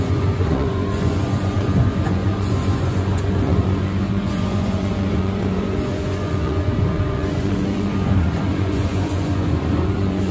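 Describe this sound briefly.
ATM 920W vertical form-fill-seal packing machine with multihead weigher running, a steady mechanical hum.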